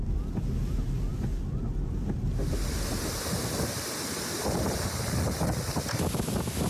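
Hurricane wind. First a low rumble of wind and road noise heard from inside a moving car, with a faint chirp repeating about twice a second. Then, about three seconds in, a sudden change to a loud, steady rush of wind blowing hard through trees.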